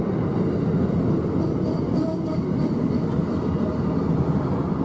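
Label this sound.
passenger train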